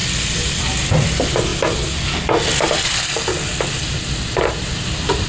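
Butter sauce sizzling and bubbling as it reduces in a stainless steel sauté pan over a portable butane burner. A few short knocks and scrapes come as the pan is handled on the burner.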